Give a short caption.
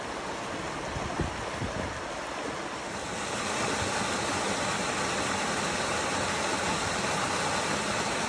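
Small creek waterfall splashing over rocks into a pool.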